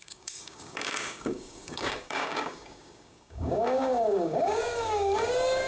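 A few sharp clicks from handling the ignition key switch, then about three and a half seconds in the brushed electric motor spins up on the twist throttle. Its whine dips, rises and settles to a steady pitch over a low hum.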